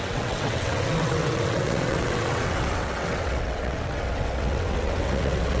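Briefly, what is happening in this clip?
A 2-8-0 steam locomotive passing close by, its exhaust chuffing rapidly over a steam hiss.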